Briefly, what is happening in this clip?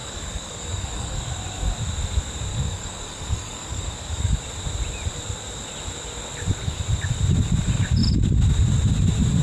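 Steady, even drone of insects in two high tones.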